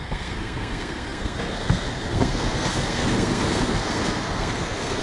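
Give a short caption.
River whitewater rushing and splashing around a canoe being paddled through rapids, with wind buffeting the microphone.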